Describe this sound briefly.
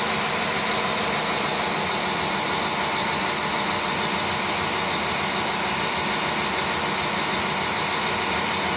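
Steady mechanical hum and rumble of trains at a railway station, even in level throughout, with no build-up as the distant electric multiple unit approaches.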